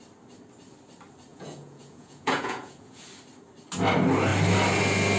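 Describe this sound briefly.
A couple of knocks.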